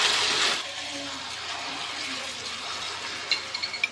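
Beaten egg and sardine omelette mixture sizzling as it is poured into hot oil in a frying pan: loudest in the first second, then a steady hiss. A few light clicks near the end.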